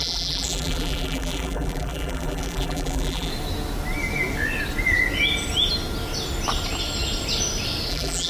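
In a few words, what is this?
bird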